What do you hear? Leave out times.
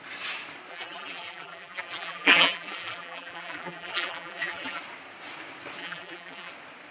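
Hands rubbing and crumbling semolina dough against the bottom of a metal pot: soft, repeated scraping rustles.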